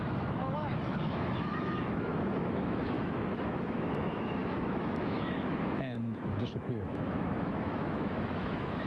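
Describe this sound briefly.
A steady loud roar from the North Tower of the World Trade Center collapsing, recorded on a street-level camcorder.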